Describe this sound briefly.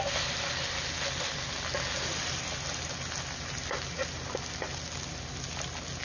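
Egg-and-vegetable pancakes sizzling in oil in a frying pan, with sharp clicks and scrapes of a metal spatula against the pan as they are pushed and turned.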